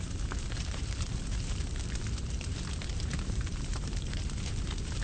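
Wood campfire burning: a steady hiss with frequent small crackles and pops from the logs and embers.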